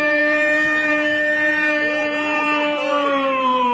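A man's loud, drawn-out goal shout: one long held note that slides down in pitch near the end, as the breath runs out.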